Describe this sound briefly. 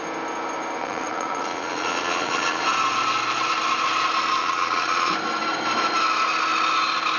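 Bandsaw running and cutting along a curved line through a thick wooden table-leg blank, a steady loud sawing noise.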